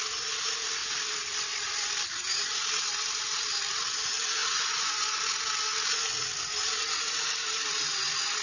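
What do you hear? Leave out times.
Small electric angle grinder running steadily as its wheel is worked over a chrome moped luggage rack to take off rust: a steady high whine that wavers a little in pitch.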